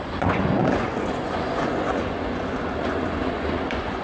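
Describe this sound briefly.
EF81 electric locomotive approaching with a freight train: a rolling rumble that grows louder, broken by several sharp knocks of its wheels over the rails.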